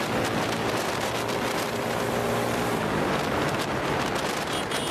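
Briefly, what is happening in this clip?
Motorcycle engine running under way, its pitch drifting slowly up and down with the throttle.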